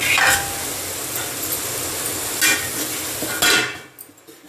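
Peas and carrots sizzling in oil in a steel kadhai, with a few metal clinks. Near the end a steel lid is set on with a loud clank and the sizzling goes muffled and much quieter.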